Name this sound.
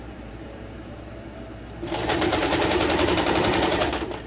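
sewing machine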